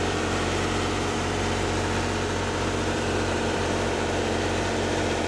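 Steady drone of the Miller 400D welder-generator's engine running while it powers the house, carrying a light load of about 14 amps.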